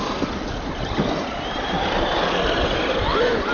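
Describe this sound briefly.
Wind rumbling on the microphone over the steady noise of electric RC cars running on a dirt track.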